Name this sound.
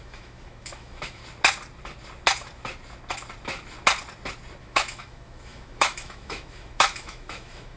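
air rifle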